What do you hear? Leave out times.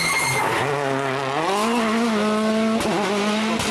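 Rally cars driven flat out on a stage, one pass after another, their engines revving high and dropping back in quick gear changes.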